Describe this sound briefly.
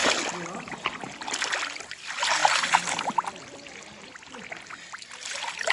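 Footsteps wading through shallow muddy water in rubber waders, the water sloshing and splashing around the legs.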